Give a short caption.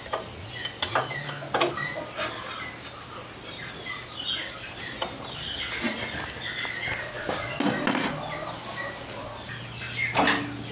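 Scattered metallic clinks and knocks of hands and tools at work on a tractor engine's fuel filters, over a faint steady hum.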